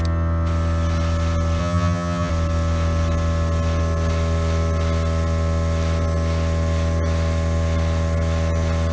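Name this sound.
airbrush compressor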